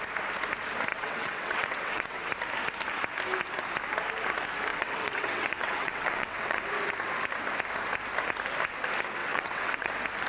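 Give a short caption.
A hall full of audience and performers clapping: dense, steady applause that keeps up without a break.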